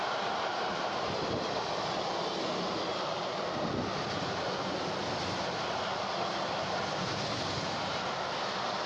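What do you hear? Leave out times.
Freight train of double-deck car-carrier wagons passing close by at speed. Its steel wheels make a steady, loud rolling noise on the rails.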